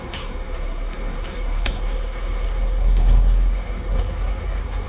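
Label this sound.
phone casing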